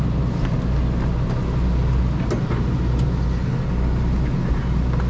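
A sport fishing boat's engine running with a steady low drone, and a few faint clicks over it.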